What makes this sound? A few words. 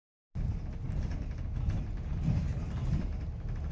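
vehicle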